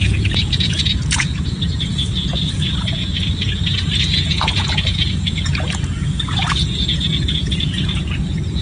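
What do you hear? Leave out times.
Wet mud squelching and slapping in the hands as it is scooped from the paddy and packed onto a bamboo fish trap, with water trickling and dripping. Scattered sharp wet clicks over a steady low rumble.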